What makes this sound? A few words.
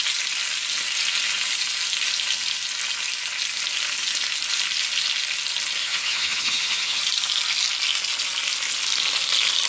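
frying steak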